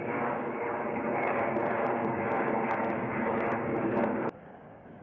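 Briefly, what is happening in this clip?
F-35B Lightning II fighters' F135 jet engines.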